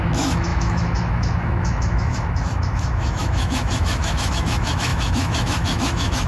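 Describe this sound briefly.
Hand saw cutting through a wooden pole, stroke after stroke, shaping one end of a chair-frame leg.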